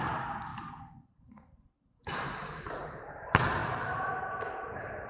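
Sharp thuds that ring on briefly, one just after the start and a louder one about two-thirds of the way through, over a low background; the sound drops almost to nothing for about a second around the middle.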